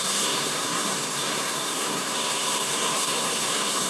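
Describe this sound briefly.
Sandblaster gun firing abrasive at the frame of a manual potato chipper inside a blast cabinet: a steady, even hiss of air and grit.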